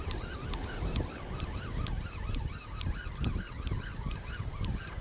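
Saltwater spinning reel being cranked to retrieve line: a whirring whine that rises and falls in pitch over and over, with a light tick about twice a second. Heavy wind buffets the microphone underneath.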